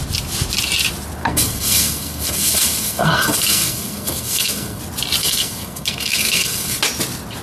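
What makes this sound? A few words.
digging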